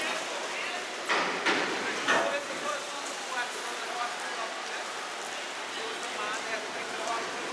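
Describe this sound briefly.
Indistinct voices over a steady, hiss-like open-air background.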